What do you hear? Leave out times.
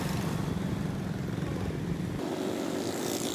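Motorcycle engine running steadily while being ridden, heard from the rider's seat.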